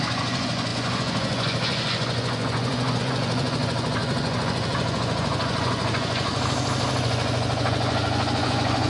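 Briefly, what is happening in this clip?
Portable drum concrete mixer's small engine running steadily at a constant pace.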